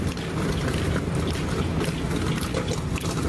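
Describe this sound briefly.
Metal hand truck loaded with bundled books rolling over asphalt: a steady rumble from the wheels, with rapid small clicks and rattles from the cart and its load.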